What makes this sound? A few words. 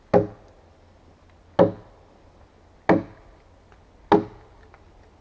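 axe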